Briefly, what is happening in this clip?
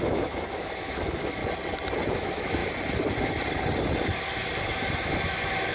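Blade 500X electric RC helicopter hovering, its motor and rotor blades giving a steady whine.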